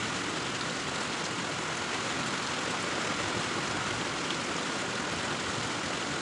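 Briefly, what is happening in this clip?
Severe storm: heavy rain and strong wind making a steady, loud rushing noise, with a few brief low thumps of gusts now and then.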